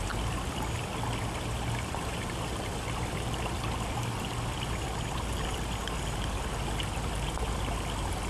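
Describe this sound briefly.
Shallow woodland brook flowing over stones and leaf litter: a steady, continuous trickle and babble of running water, with a few brief sharp ticks scattered through.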